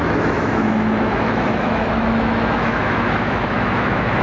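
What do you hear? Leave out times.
Road traffic passing: lorries and cars, with diesel engines running and tyres on the road in a steady, loud wash of noise.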